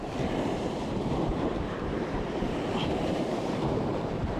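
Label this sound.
wind and surf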